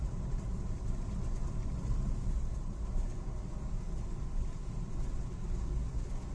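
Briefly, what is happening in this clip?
Steady low rumble of a moving road vehicle: engine and tyre noise while driving along.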